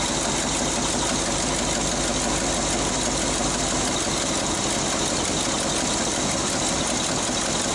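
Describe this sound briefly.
Chevy 350 V8 of a 1969 GMC truck idling steadily on its freshly rebuilt carburetor.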